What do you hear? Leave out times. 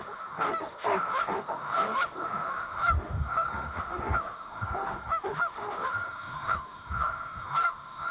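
Canada geese honking over and over.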